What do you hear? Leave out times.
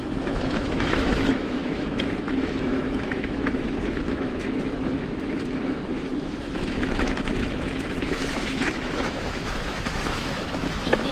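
Mountain bike riding over a leafy dirt and grass trail.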